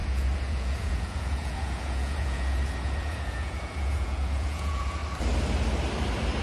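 Road traffic noise with a motorbike riding past close by, over a continuous low rumble. The noise grows louder and fuller about five seconds in, with a hiss building near the end.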